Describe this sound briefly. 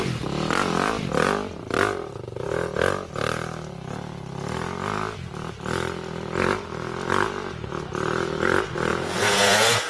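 Dirt bike engines revving hard and unevenly as they claw up a steep muddy climb, the pitch surging and dropping with the throttle, over repeated clattering knocks.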